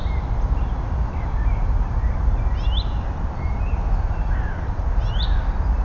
Enregistré dans la poubelle de Fiskisland, on entend mouche, oiseaux et bruits forestiers couvert par la route.